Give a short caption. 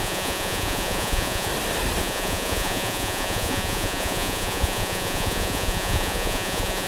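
Mountain waterfall plunging into a rock pool: a steady, dense rush of falling water.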